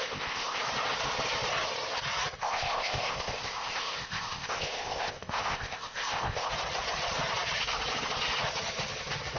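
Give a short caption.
Vacuum cleaner sucking through a ribbed hose and crevice nozzle worked over car floor carpet. It makes a steady hiss broken by short clicks and scrapes as the nozzle moves.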